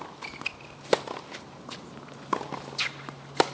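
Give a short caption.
Tennis rally on a hard court.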